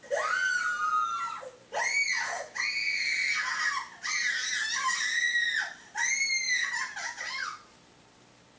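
A person screaming, about five long high-pitched screams in quick succession that stop about seven and a half seconds in, played from a video over the room's speakers.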